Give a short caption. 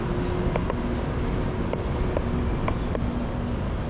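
City street traffic.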